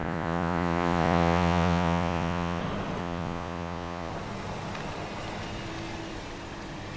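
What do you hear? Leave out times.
A car driving past.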